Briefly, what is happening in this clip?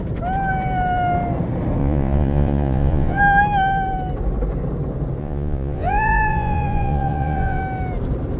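Automatic car wash heard from inside the car: a steady rush of water spray and machinery.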